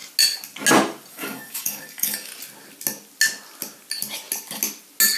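Metal fork clinking and scraping against a ceramic bowl as it mashes cooked apples into compote against the sides. It makes a series of irregular clicks and short scrapes, the loudest about a second in.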